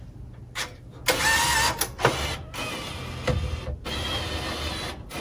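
IGT Double Diamond Deluxe slot machine powering back on: a mechanical whirring with steady tones in it, most likely the reel motors, comes in several spells that stop and start abruptly, with a few clicks between them.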